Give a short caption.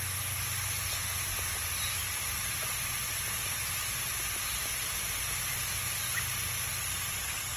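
Garden hose spray nozzle on a mist setting, spraying water in a steady hiss.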